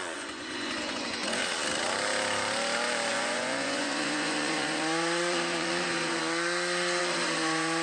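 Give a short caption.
Stihl two-stroke chainsaw carving a log.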